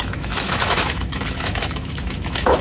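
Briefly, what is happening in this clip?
A cardboard cake-mix box and its plastic inner bag crinkling and rustling as they are torn open and the mix is poured into a bowl, with scattered sharp clicks.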